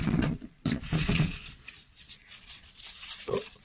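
Hands tearing open and crinkling a small toy wrapper. The rustling is loudest in the first second and a half, then goes on as softer crinkling.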